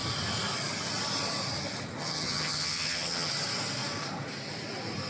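AFC380C-9.2G computerized whole-garment flat knitting machine running, its carriage travelling along the needle bed with a steady mechanical whir. The sound swells and eases and breaks off briefly twice, about two seconds apart.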